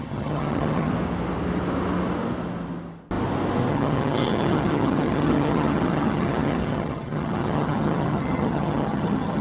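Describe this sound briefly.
Road traffic: vehicle engines and tyres on the street as a steady noise.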